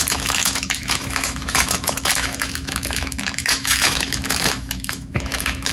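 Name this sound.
foil wrapper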